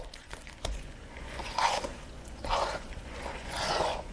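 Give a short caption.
A utensil stirring thick cake batter in a stainless steel bowl: wet scraping and squishing swishes.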